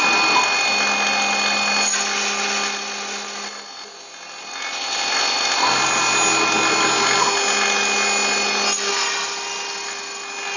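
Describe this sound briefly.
A CNC 6040 router's spindle milling clear plastic sheet, with a steady high whine and cutting noise.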